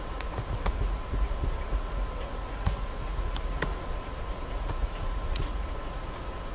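Computer mouse clicking: a handful of sharp, scattered clicks a second or more apart, over a steady faint hum with a thin high tone.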